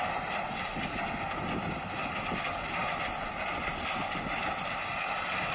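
Shaktimaan 3737 sugarcane harvester running steadily as it cuts cane, its engine and cutting and elevator machinery making a constant mechanical noise, with wind buffeting the microphone.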